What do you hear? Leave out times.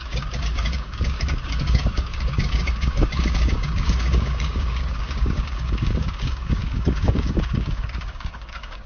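Radial-engined floatplane idling as it taxis on its floats, a steady low engine sound with wind buffeting the microphone.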